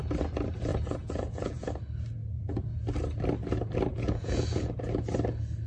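Hands rolling a clay coil back and forth on a wooden tabletop: a quick, rhythmic rubbing and patting, about five strokes a second, over a steady low hum.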